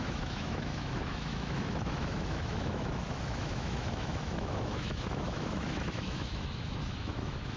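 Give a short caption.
Racing kart running at speed on a wet track: a loud, steady rumble of engine drone under dense road and wind noise, with no letup.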